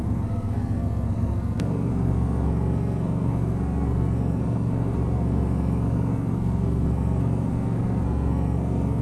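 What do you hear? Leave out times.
Electrolux EWT1567VIW top-loading washing machine running: a loud, steady motor hum and drum rumble.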